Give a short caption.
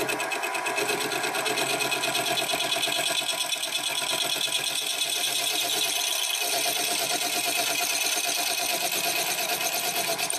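Slitting saw on a Sieg SX2P mini mill spinning.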